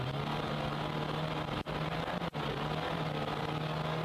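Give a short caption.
Autocross car's engine running hard, heard from inside the cabin; its note drops and climbs back again several times as the car laps the dirt track.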